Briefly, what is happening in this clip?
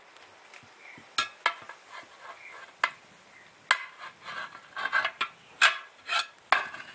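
Metal tyre lever knocking and scraping against an alloy wheel rim as it is forced in under a 4WD tyre's bead.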